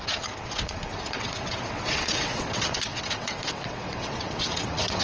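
Irregular small clicks and scrapes of a flat steel recoil starter spring being pushed, coil by coil, into the plastic pulley of a Subaru EA190V engine's recoil starter.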